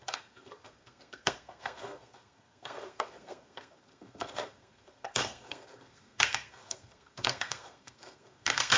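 Irregular clicks and rattles of 3D-printed plastic parts being handled and pressed together by hand, snapping into place, with louder runs of clicking in the second half.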